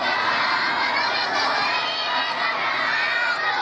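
Large crowd of children shouting together: many voices held in one long call that cuts off abruptly near the end.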